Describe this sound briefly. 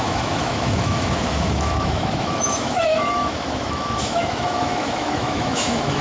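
Fire engine's diesel running as the truck moves slowly.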